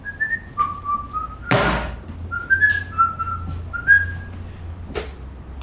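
A person whistling a short tune, a series of held notes stepping up and down, with a loud sharp thump nearly two seconds in and a few light clicks later.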